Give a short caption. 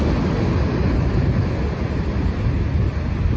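Small waves breaking and washing up a sandy beach, with wind buffeting the phone's microphone as a steady low rumble.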